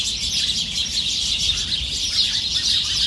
Rue Pascal Tavernier, Saint-Étienne, France - starling & cat
étourneaux (starling) dans un massif puis arrivée d'un chat. Deux promeneurs s'arrêtent et caressent le chat.
Enregistrement via Iphone SE puis normalisation avec Audacity